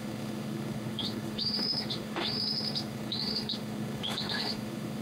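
Baby chicks peeping: four quick runs of short, high peeps between about one and four and a half seconds in, over a faint steady low hum.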